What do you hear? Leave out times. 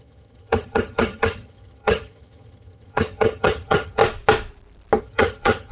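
Runs of sharp, pitched knocks, like wood being struck.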